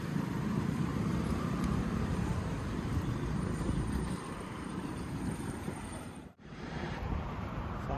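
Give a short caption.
Steady road traffic noise, the engines of motorcycles and cars idling and moving around a cyclist.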